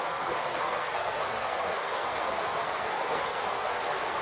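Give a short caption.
Shallow, rocky creek babbling over stones: a steady, even rush of running water.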